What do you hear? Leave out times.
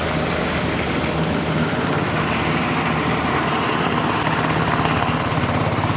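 UH-60J rescue helicopter hovering overhead for a hoist lift; its rotor and turbine engines make a steady drone.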